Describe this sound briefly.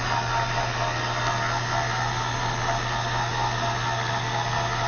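Lagun milling machine's table power feed running at full rapid traverse.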